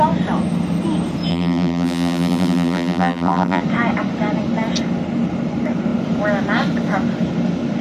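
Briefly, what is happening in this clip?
A city bus in motion heard from inside the passenger cabin: a steady low drone of engine and road noise that holds even throughout, with brief snatches of voices over it.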